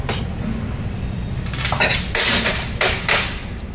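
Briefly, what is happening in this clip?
A long snake-handling rod knocking and scraping against the edges and pipes of a water sump. The knocks are sharp and scattered.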